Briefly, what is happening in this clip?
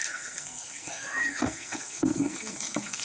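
A few sharp knocks and taps.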